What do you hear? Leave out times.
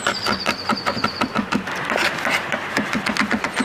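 Kitchen knife chopping chocolate with nuts on a wooden cutting board.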